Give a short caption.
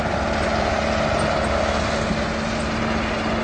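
John Deere W50 combine harvester running steadily as it cuts and threshes khapli (emmer) wheat: a constant low diesel engine hum under a broad machine noise that wavers slowly.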